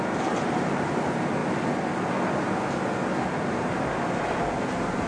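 Diesel engine of a tour coach running as the coach drives slowly onto a car ferry's deck, a steady rumble. Low thudding joins in about three and a half seconds in.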